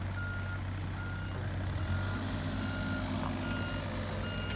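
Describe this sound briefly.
Diesel engines of mini excavators and a truck running with a steady low rumble as a steel shipping container is pushed off a flatbed trailer.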